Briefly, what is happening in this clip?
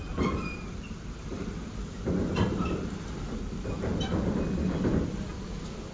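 Steady low rumble of ferry machinery with irregular heavy metal clanks and knocks.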